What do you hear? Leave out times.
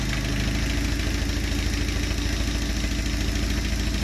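Boat's inboard diesel engine, stood unused all winter, cranking and starting.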